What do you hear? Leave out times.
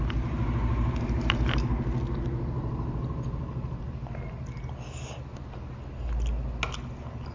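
Close-miked eating of rasabali, soft milk-soaked cheese patties: chewing and mouth sounds, with a few sharp clinks of a metal spoon against the tray.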